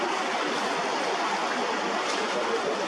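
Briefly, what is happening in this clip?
Steady rush of choppy sea water, an even hiss of moving water and wind with no distinct events.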